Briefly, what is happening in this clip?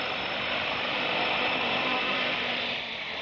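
Trim X-500 electric radio-controlled helicopter running: a steady high motor whine with a lower rotor hum over the whoosh of the spinning blades.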